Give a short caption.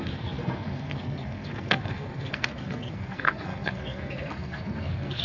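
Baby chicks peeping in many short, high chirps, with scattered sharp clicks and a steady low hum underneath.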